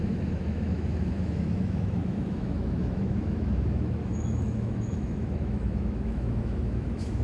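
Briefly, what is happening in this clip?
Street traffic: a low, steady drone of bus and car engines running.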